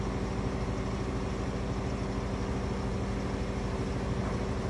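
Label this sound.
crane engine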